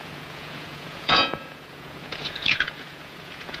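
A single sharp metallic clink with a short ring about a second in, then a fainter click about a second later, over the steady hiss of an old film soundtrack.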